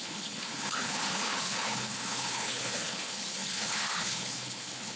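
Water spray from a Water Saber cleaning wand hissing and spattering inside a small residential boiler as it washes the carbon soot out. It gets louder twice, and there is one sharp click about a second in.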